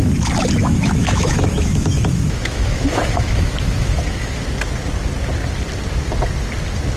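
Small splashes and knocks at the side of a kayak over a low wind rumble on the microphone. The rumble drops away about two and a half seconds in, leaving quieter water sounds and a few scattered ticks.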